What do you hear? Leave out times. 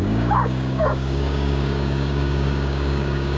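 Polaris RZR 800's twin-cylinder engine, its rod bearings newly replaced, pulling the side-by-side along a dirt road.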